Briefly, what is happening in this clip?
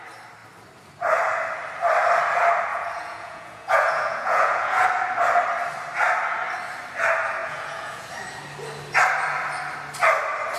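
A dog barking again and again, in runs of several barks with short pauses between them, each bark ringing on in a large echoing hall.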